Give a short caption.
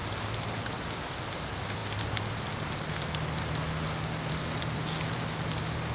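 Food sizzling in a frying pan over a wood fire: a steady frying hiss with a few scattered clicks, as a wooden spatula stirs the food in the pan.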